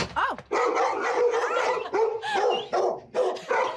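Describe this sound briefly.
Pet dogs barking repeatedly in a string of short calls, some rising and falling in pitch, at a visitor arriving at the front door.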